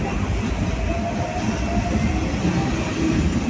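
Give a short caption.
Hong Kong double-decker tram running along its street tracks, heard from on board as a steady rumble of wheels on rail.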